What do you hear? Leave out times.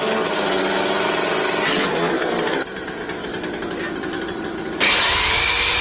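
Chainsaws cutting wood.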